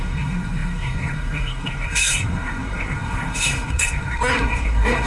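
Scattered short high chirps and a few sharp clicks over a steady low hum.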